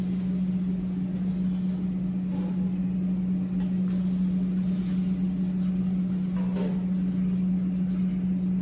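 Steady low machine hum with a hiss over it, running unchanged throughout. A few light clinks come from a steel ladle stirring tomato masala in a steel pot.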